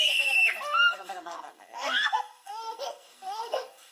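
Toddler laughing while being tickled: a long, high-pitched squeal that breaks off under a second in, then a run of short giggles.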